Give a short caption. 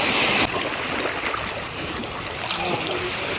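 Small ocean waves washing in over rocks and draining back through a narrow rocky channel: a continuous rush of water that swells and eases with each surge.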